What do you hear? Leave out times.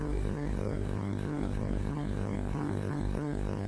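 Steady electrical hum in a nest box camera's audio feed: a constant low buzz made of many evenly spaced tones, unchanging throughout, with no bird calls.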